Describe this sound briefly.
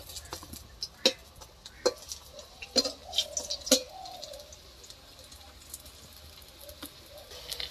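Metal spatula clinking and scraping against a steel kadai and a terracotta plate as fritters are turned in hot oil and lifted out, over a faint frying sizzle. A bird calls again and again in short notes throughout.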